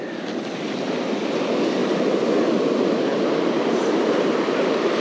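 Steady rush of ocean surf breaking on the beach, swelling over the first couple of seconds and then holding level.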